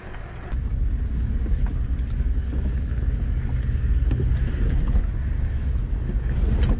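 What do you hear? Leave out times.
Toyota Land Cruiser 70-series off-roader crawling up a rocky track, heard mostly from inside the cab: the engine and drivetrain give a steady low rumble, with knocks and jolts as it lurches over the rocks.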